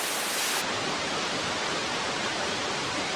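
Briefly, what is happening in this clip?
Steady rush of a small waterfall and stream flowing over rocks.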